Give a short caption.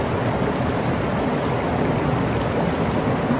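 Creek water flowing steadily, an even, unbroken wash of water sound.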